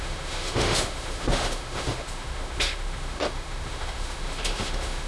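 A few sharp knocks and clunks of objects being handled and set down in a small garage, the loudest about a second in, with a brief rustle near the end.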